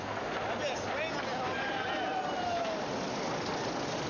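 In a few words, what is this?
human voices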